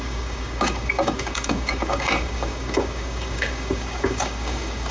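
Irregular light metallic clicks and taps from a 1999 Jeep Wrangler TJ's rear drum-brake hardware as the brake shoes, springs and bar are fitted onto the backing plate by hand.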